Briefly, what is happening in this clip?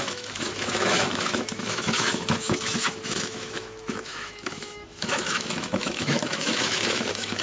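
Wrapping paper crinkling, rustling and tearing as it is pulled off a gift box by hand.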